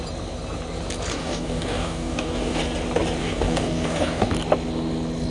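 Heavy fabric grill cover rustling as it is pulled down over a pellet grill, with a few short sharp clicks and knocks about three to five seconds in, over a steady low hum.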